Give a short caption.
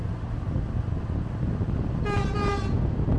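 Short single-tone vehicle horn beeps.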